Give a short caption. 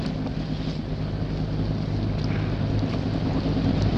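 Steady low hum of a motor vehicle engine running, growing gradually louder.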